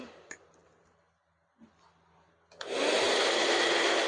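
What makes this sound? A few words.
hair dryer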